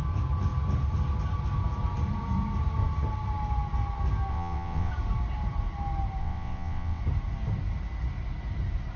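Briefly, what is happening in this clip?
Fukui Railway F1000 low-floor tram running, with a heavy low rumble and clicks from the rails.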